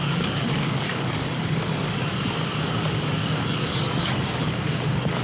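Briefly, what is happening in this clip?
Steady outdoor background noise, a low hum with a faint high hiss, broken by a few short clicks.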